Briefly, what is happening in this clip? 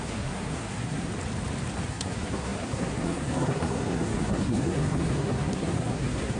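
Heavy rain pouring steadily.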